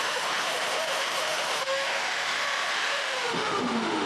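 Angle grinder with a flap disc grinding steel box-section tube, a loud steady shriek of abrasive on metal. About three and a half seconds in, the grinder comes off the work and its pitch falls as it winds down.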